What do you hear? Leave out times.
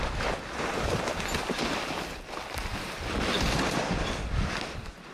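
Wind buffeting the microphone, with footsteps crunching on a pebble beach.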